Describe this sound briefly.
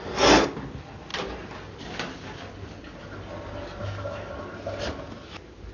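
A few faint, scattered clicks and rustles of hand work at a radiator valve, from tools on the fitting and a plastic rubble bag being handled.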